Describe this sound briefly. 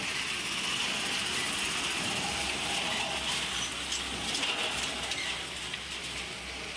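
Steady, fairly loud mix of heavy diesel vehicle and machinery noise with road traffic, with no single event standing out.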